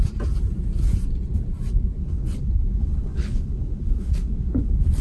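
Wide flat brush sweeping acrylic varnish across a painted board: a series of soft, irregular swishes, with a small tap about four and a half seconds in.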